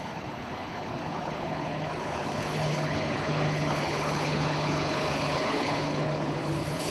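A city transit bus's engine running close by, a steady low hum over street noise that grows louder about one and a half seconds in, with a short hiss near the end.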